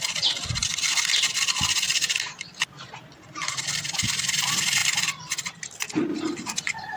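Garlic cloves being rubbed against the teeth of a stainless-steel box grater: a steady scraping, stopping for about a second near the middle, then going on for another couple of seconds, followed by a few light clicks near the end.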